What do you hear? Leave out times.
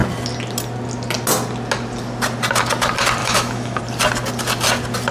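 Celery root being sliced on a Japanese mandoline with julienne teeth: a run of short, quick slicing strokes, over a faint steady hum.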